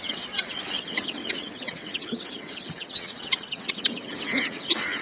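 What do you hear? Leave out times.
Young chicks peeping almost continuously, many short high peeps overlapping.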